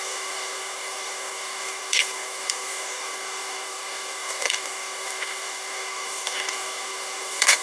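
Steady electrical hum with a few small, sharp clicks and taps from makeup tools being handled, the loudest click near the end.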